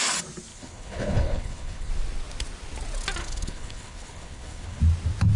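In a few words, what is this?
airbrush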